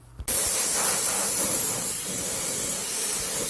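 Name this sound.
steam cleaner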